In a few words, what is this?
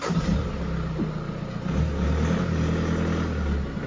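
car engine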